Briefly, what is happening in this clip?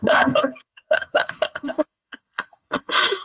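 Two women laughing in short, broken bursts.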